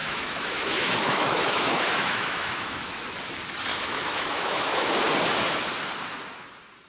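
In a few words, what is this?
rushing noise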